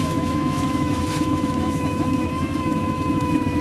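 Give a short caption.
Electric sugarcane juice press running: a steady motor hum with a high, slightly wavering whine.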